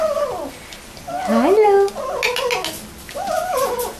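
Young puppies whining and yipping in a series of short, high calls that rise and fall in pitch, with a few sharp clicks about halfway through.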